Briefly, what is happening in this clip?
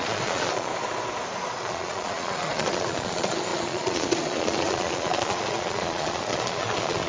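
HO scale model train running along the track, with irregular clicking of its wheels over the rail joints.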